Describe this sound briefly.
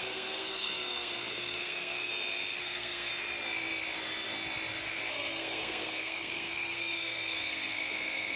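Handheld electric rotary polisher running steadily, buffing compound into the wet-sanded clear coat of a car's painted wing mirror.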